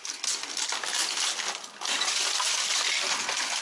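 Loose rubble and rubbish crunching and clinking as someone moves over a debris-strewn tunnel floor: a rapid run of small sharp crackles that grows louder about two seconds in.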